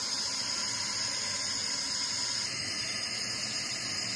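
Toilet tank fill valve running as the tank refills after the water supply is turned back on, a steady hiss of rushing water. The hiss drops slightly a little over halfway through.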